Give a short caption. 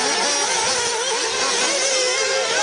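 Several 1/8-scale nitro RC off-road buggies racing, their small high-revving engines whining together and rising and falling in pitch as they accelerate and lift off.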